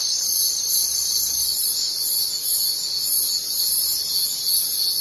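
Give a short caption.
Insect chorus: a very high, rapid rhythmic pulsing over steadier high-pitched shrill calls, continuous and unbroken.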